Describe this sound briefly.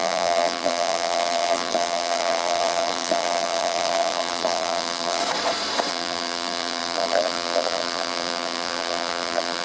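Milling machine spindle running with a stub drill cutting into a steel clamp blank, a steady machining drone with a few fixed tones.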